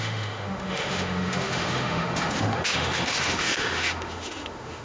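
Rustling and handling noise with a few sharp clicks near the middle, over a low steady hum that fades away after about four seconds.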